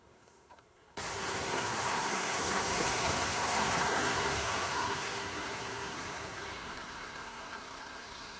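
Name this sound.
car engine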